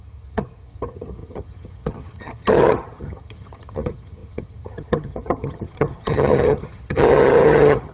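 Cordless Milwaukee drill spinning a 10 mm socket to back out a plastic bolt, running in three short bursts: one about three seconds in, then two longer runs near the end, the last the loudest. Light clicks of the tool being handled come between the runs.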